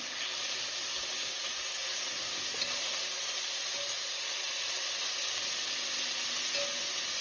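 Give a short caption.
Beef chunks searing in hot oil in a frying pan, a steady sizzle as they brown, with a couple of light clicks from metal tongs turning the pieces.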